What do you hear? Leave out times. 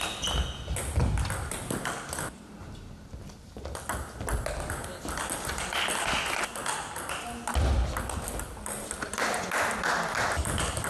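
Table tennis balls clicking off bats and tables in quick, irregular rallies on more than one table.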